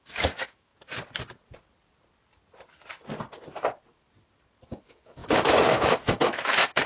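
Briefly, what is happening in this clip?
Plastic LEGO pieces being handled and set down: irregular clicks, rattles and scrapes.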